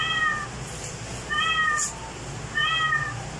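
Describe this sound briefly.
A cat meowing over and over.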